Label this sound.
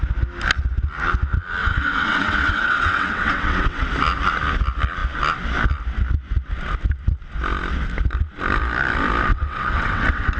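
dirt bike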